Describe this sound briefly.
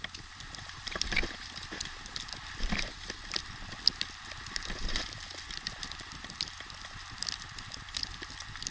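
Sled dog team running on a snow trail: a steady hiss with quick, irregular light ticks and patter, and a few louder knocks.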